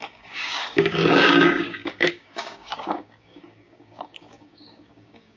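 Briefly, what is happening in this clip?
A clear plastic tub and a plate being handled on a table.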